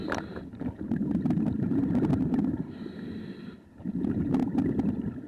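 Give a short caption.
A diver breathing underwater through a scuba regulator.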